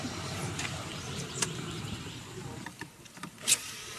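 Fishing reel being wound in during a lure retrieve: a faint steady whir, with a sharp click about a second in and a louder one near the end.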